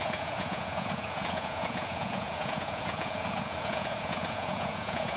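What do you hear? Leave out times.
Metre-gauge YAM-1 electric locomotive and its express train running past.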